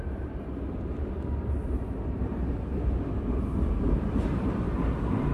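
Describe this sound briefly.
Vienna U-Bahn U3 metro train approaching and pulling into an underground station. Its low rumble grows steadily louder, with a faint high whine above it.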